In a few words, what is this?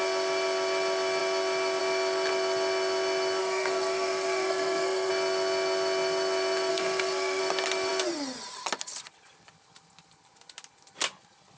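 table saw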